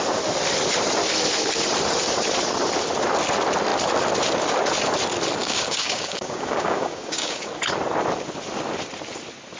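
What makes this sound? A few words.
rustling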